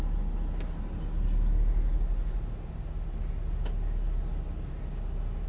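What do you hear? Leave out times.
Car engine running steadily, a low rumble heard from inside the cabin, with a few faint clicks.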